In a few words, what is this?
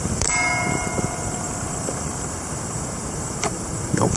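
metal clang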